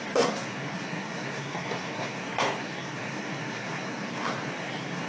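Steady rushing kitchen noise with three sharp clacks about two seconds apart, the first the loudest, from an electric hand mixer being handled.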